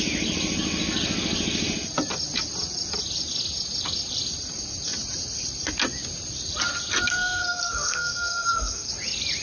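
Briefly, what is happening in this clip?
Steady high-pitched insect chorus.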